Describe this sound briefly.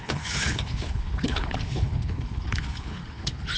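Small fishing boat riding on the water: steady low rumble of wind and water against the hull.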